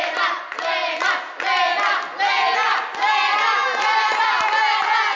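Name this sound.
children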